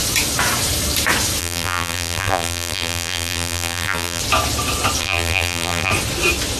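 Light, irregular clicks and taps of kitchen utensils against dishes, with a few short clinks about halfway through, over a low steady hum.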